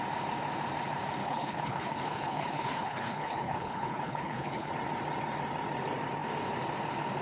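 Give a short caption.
A steady engine hum with a constant high whine, unchanging throughout.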